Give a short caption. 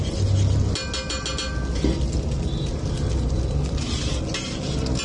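Steel spatula edge chopping food on a flat iron griddle.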